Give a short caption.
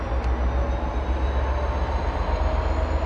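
V/Line N class diesel locomotive.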